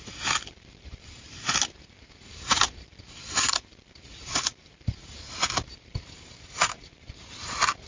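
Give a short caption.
A round metal tube cutter is pushed down into molded kinetic sand cylinders, cutting one after another.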